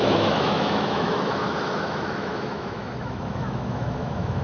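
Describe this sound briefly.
Road traffic.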